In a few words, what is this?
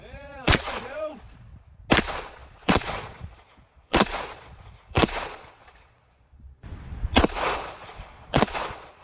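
gunshot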